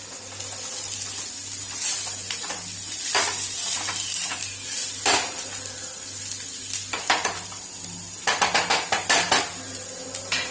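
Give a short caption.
Fried chicken pieces sizzling in hot tempering oil in a metal pan as a wooden spatula stirs and scrapes them. The spatula knocks against the pan now and then.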